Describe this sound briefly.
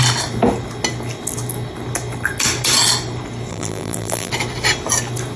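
Spoon clinking against a ceramic bowl and plates while eating: a handful of sharp, separate clicks and taps.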